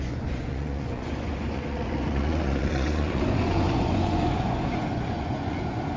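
Single-deck bus engine running as the bus pulls past close by, the low rumble swelling to its loudest around the middle and then easing a little, with a faint whine near the middle.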